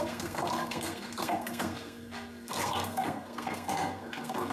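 Wild blackberries pouring from a plastic colander into a blender jar partly filled with water, splashing in a run of irregular bursts.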